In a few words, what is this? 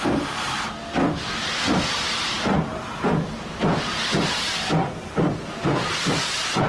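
steam locomotive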